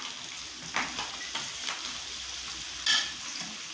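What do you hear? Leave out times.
Chopped onions and curry leaves sizzling as they are scraped with a metal spoon from a steel bowl into hot oil in a kadai.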